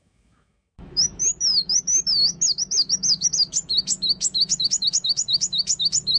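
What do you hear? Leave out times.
Caged songbird calling.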